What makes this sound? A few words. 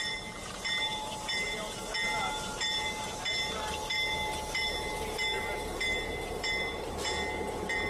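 locomotive bell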